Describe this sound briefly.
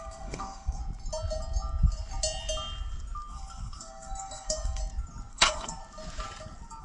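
A flock of sheep and goats with bells on them, the bells clinking on and off, with several sharp knocks. A low rumble comes and goes underneath.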